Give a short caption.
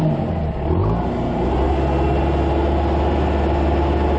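Kubota compact tractor's diesel engine running steadily while plowing snow.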